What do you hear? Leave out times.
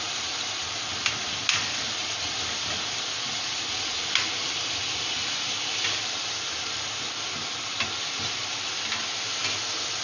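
Tomato-and-onion masala sizzling steadily in a frying pan as a flat metal spatula stirs it, with a few sharp scrapes and taps of the spatula against the pan.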